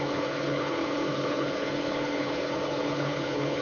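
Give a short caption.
A few light clicks.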